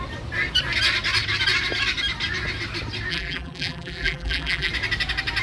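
Many birds calling at once in a dense, fast chatter of short chirps and squawks, thickening about half a second in.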